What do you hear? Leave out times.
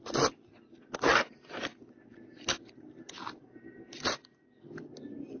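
Molding sand being packed and spread by hand around a pattern in a sand-casting box.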